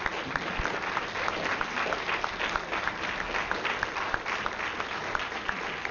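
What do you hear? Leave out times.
Audience applauding, a dense steady clapping that starts suddenly and carries on without letting up.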